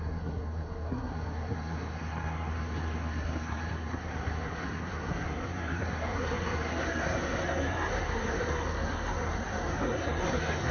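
1991 Ford F-150's 4.9-litre inline-six engine idling steadily, a low even hum.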